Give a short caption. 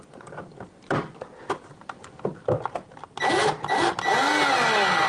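Cordless drill driving screws in several short runs with pauses between, along with scattered clicks and knocks of parts being handled.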